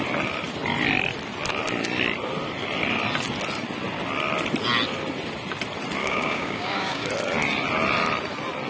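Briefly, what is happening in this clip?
A herd of saiga antelopes calling as they cross a river, with many short overlapping grunting calls that keep coming.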